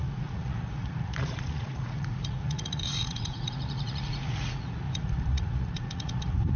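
Wind buffeting the microphone as a steady low rumble, with a run of light ticks and clicks from about two to six seconds in while a barbel is being played on rod and reel.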